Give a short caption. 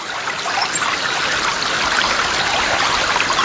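Outdoor waterside ambience: a steady wash of water-like noise, with birds chirping now and then and short, rapid ticking trills.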